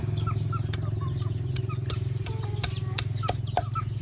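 Knife scraping and tapping on a wooden chopping board as small fish are scaled: a string of sharp clicks, the loudest near the end, over a steady low hum.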